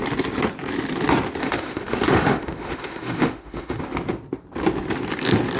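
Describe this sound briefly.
Clear plastic blister packaging being pulled apart by hand.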